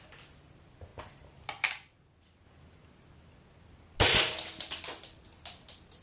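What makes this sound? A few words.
BB impact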